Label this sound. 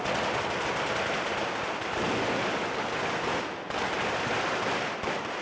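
fireworks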